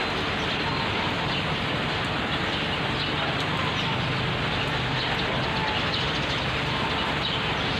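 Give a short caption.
Steady rain falling on a wet gravel road and tropical foliage, an even hiss.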